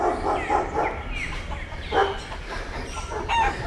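Chickens clucking, with many short chirping calls.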